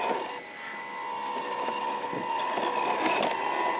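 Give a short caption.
Electric motors and gearboxes of radio-controlled rock crawlers whining steadily as they drive over gravel and rocks.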